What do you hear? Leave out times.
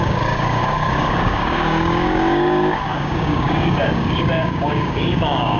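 Racing motorcycles running through a bend on a dirt flat-track oval, their engines revving.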